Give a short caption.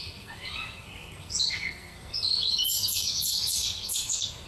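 Several songbirds singing at once: a busy mix of chirps, whistled notes and quick sweeps.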